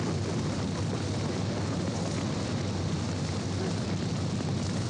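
Lava flow burning through trees and brush: a steady, dense rushing noise with a deep rumble underneath.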